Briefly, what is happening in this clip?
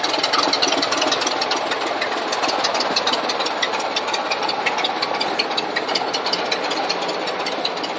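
Class 24 diesel locomotive's Sulzer six-cylinder engine running with a steady knocking clatter as it moves slowly past.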